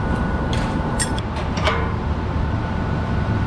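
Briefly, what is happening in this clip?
Steady low hum and rumble of running rooftop air-conditioning equipment, with a few short sharp metallic clicks as a hand tool works the set screws on a condenser fan blade's hub.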